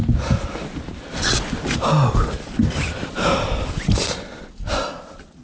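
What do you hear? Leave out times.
A man breathing hard and gasping, out of breath from a long fight with a big fish.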